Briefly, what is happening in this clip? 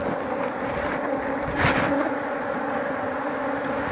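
Many honey bees (Apis mellifera) buzzing in a steady hum around a hive opened for honey harvest, with a few short sharp clicks and knocks over it.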